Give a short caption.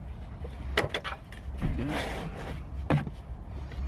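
A few sharp clicks and a short scrape of the plastic clips and fittings on a BMW E60's inline diesel fuel filter as it is worked loose and pulled off its bracket, over a steady low hum.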